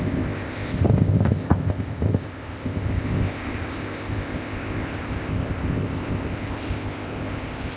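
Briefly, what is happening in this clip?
Wind buffeting the microphone over the wash of the sea and a boat engine's steady low hum.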